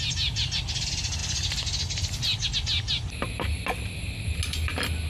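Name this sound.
birds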